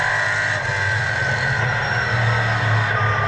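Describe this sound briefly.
Sportsman stock car's racing engine under way, heard from inside the car.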